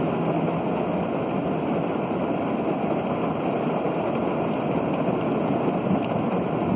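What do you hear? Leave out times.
Steady rain during a thunderstorm, a continuous even hiss.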